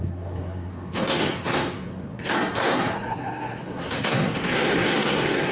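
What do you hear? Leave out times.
Clunks and clicks of the levers of an old Siemens & Halske signal-box interlocking frame being turned to set routes.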